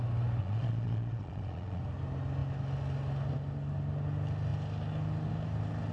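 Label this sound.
tractor engine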